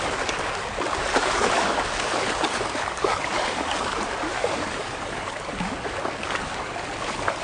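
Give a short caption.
Small waves lapping and splashing over shoreline rocks.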